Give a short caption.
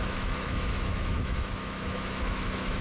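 A steady mechanical hum with an even rushing noise behind it, likely wind on the microphone.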